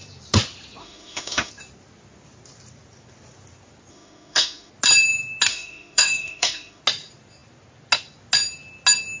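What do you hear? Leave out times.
A small hatchet chopping and striking sticks. A few sharp chops come first.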